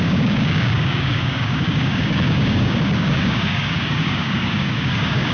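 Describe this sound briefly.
The Morpheus lander's liquid-oxygen/methane rocket engine firing steadily in a long hot-fire burn.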